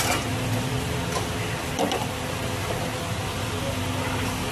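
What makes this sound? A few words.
hammer and planks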